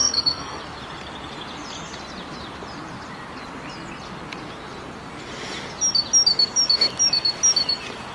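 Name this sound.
river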